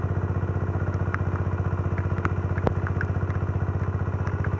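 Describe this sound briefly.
Small engine of a homemade tracked vehicle running steadily under load while it drags a plough through the soil. Scattered sharp clicks and clatter run through it, and it grows a little fainter as the vehicle moves away.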